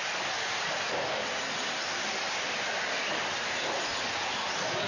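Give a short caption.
Several 1/8-scale nitro RC buggies racing at once, their small glow engines blending into a loud, steady, high buzz with no break.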